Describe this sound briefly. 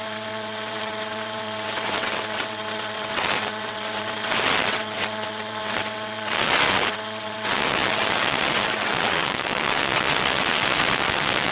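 Electric motor and propeller of a FliteTest Blunt Nose Versa wing in flight, heard from its onboard camera: a steady whine with several pitched tones, broken by gusty buffets of wind on the microphone.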